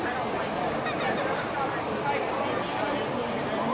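Several people talking and calling out across an open field, their voices indistinct, with a few short high-pitched chirps just after a second in.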